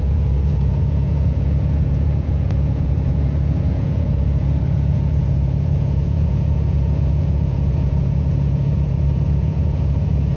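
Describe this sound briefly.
Steady road noise of a moving vehicle heard from inside the cabin: a continuous low engine and tyre rumble at motorway speed.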